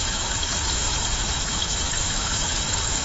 hydrophone recording of a water fountain
20 February 2010, ~14:00